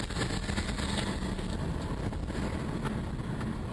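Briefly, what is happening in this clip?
Steady engine and tyre noise of a car driving on a wet road, heard from inside the cabin.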